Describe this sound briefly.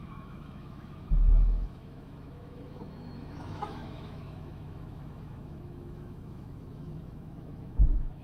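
Car on the move: steady low road rumble, broken by several short, heavy low thumps and a few sharp clicks.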